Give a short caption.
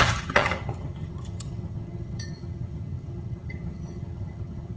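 Plastic bottle cap clicking as it is twisted off, a sharp knock.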